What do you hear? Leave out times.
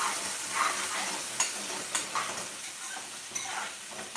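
Long metal spoon stirring and scraping chicken jalfrezi through its thick, sizzling sauce in a metal frying pan over a gas flame, in a series of uneven strokes.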